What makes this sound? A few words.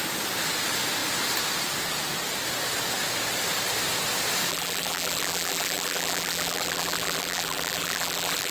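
floodwater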